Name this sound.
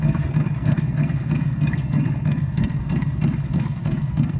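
truck engine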